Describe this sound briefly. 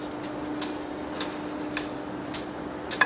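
Large lathe turning a heavy steel workpiece, the cutting tool taking off the rusty outer skin.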